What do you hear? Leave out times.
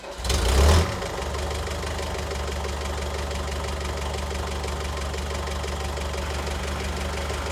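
Forklift engine starting.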